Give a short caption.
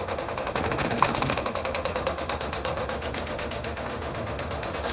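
XY4160 pen plotter drawing: a mechanical whirring with shifting pitch as the pen carriage and arm move, broken by sharp clicks.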